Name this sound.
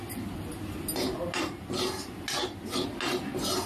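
spoon and pan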